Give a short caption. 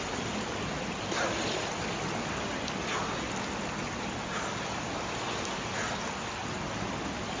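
Water splashing and sloshing around a swimmer doing weighted treading water with an eggbeater kick, over a steady wash of pool water noise.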